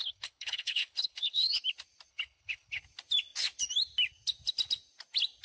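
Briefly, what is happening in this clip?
Lesser green leafbirds (cucak ijo mini) calling back and forth in quick, dense chattering chirps, like two birds fighting: a lure call mixed for trapping this species. A faint steady high whine runs behind the calls.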